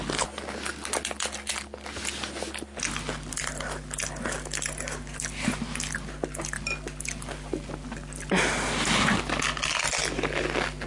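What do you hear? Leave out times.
Close-up eating sounds: crisp fried fuchka shells crunching and being chewed, in many short crackles.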